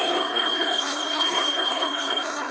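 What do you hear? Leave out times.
Handheld electric air blower blowing coffee grounds out of a coffee grinder's burr chamber.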